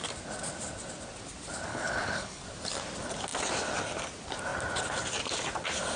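Rummaging through a fabric project bag: rustling with scattered small clicks and knocks as knitting projects are handled and pulled out.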